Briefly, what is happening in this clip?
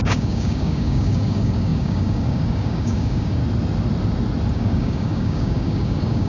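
Steady low roar inside a jet airliner's cabin during the climb after take-off: wing-mounted turbofan engine and airflow noise heard from a window seat.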